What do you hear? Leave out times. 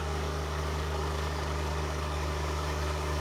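Bobcat skid-steer loader's engine running steadily at a low, even hum while the loader tips its bucket to dump asphalt.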